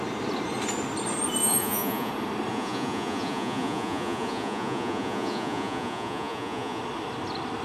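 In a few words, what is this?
train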